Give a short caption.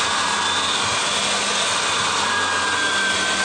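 Floor edger sanding timber boards with an 80-grit Red Heat ceramic-grain disc: a steady motor whine over the rasp of the abrasive on the wood.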